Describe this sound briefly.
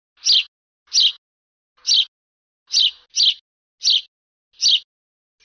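Young Eurasian tree sparrow giving begging calls for its parent.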